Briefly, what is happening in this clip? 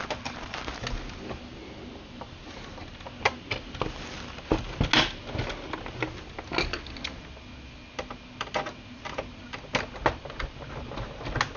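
Hard plastic parts of a Nerf Rival Nemesis blaster being handled and fitted together as the safety lock trigger is reinstalled: scattered small clicks and taps.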